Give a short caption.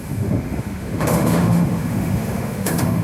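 JCB Loadall 531-70 telehandler's diesel engine running while the raised boom and bucket are lowered, with a few short knocks along the way.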